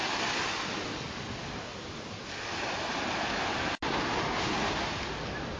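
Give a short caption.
Surf washing onto the beach, with wind buffeting the microphone.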